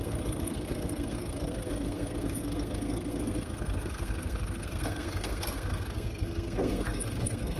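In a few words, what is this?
tractor engine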